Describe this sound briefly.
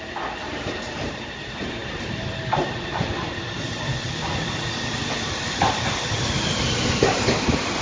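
Meitetsu 2200-series electric train pulling into a station.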